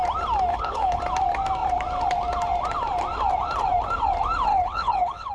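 Ambulance siren yelping: a rising and falling tone repeated about three times a second, held on one steady note for about a second midway, over a low rumble. It cuts off abruptly at the end.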